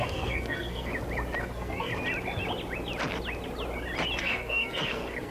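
Many short, high chirping calls over a steady low rumble, with a few sharp knocks about three and four seconds in and near the end.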